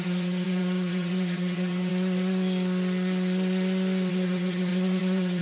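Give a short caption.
Leopard LC250-30 4420kv brushless outrunner turning a 14x8 carbon propeller through a Reisenauer Micro 5:1 gearbox at full power on a thrust stand.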